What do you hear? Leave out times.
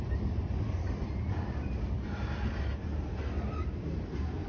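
Freight train's gondola cars rolling by close, steel wheels rumbling and clicking over the rails.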